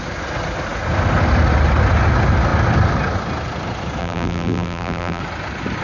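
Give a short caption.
Vintage tractor engines running as a line of classic tractors drives slowly past.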